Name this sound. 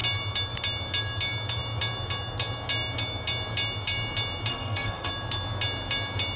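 train horn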